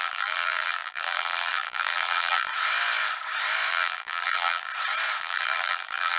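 Electric sewing machine running, stitching through cotton skirt fabric, with a few brief stops along the way.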